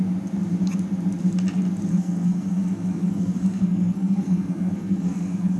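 A few faint light ticks and rustles of a beading needle and thread being worked through small glass beads, over a steady low hum.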